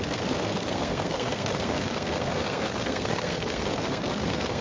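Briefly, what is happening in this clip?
Weedhopper ultralight aircraft engine running steadily in flight, a loud even drone, with wind buffeting the microphone.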